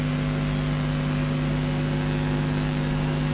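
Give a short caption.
Steady electrical mains hum, a low buzzy drone with a faint hiss above it, unchanging throughout.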